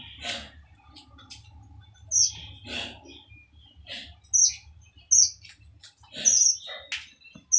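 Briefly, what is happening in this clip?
Pet cage birds (budgies and finches) chirping.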